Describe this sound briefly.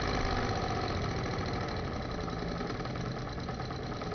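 Three-cylinder Mamod model steam engine running free of its flywheel with a fast, steady buzz of exhaust beats.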